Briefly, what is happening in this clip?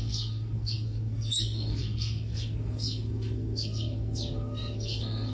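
Small songbirds chirping rapidly and continuously, many short overlapping calls, with a steady low hum underneath.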